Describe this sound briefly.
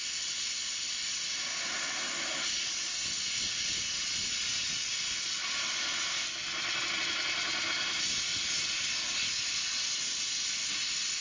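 1903 Borsig steam tank locomotive hissing loudly and steadily as steam escapes at the front.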